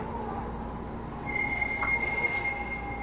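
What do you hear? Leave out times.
Tobu 10030 series electric train heard from inside a carriage while running: a steady rumble with the whine of its chopper control.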